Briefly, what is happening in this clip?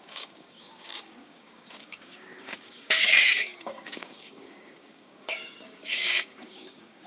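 Raw pumpkin being peeled and diced against an upright curved blade: a string of short crisp slicing clicks, with bangles on the wrists clinking.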